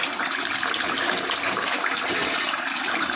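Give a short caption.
Fish and potato curry bubbling as it simmers in a kadai on the gas, a steady wet bubbling hiss.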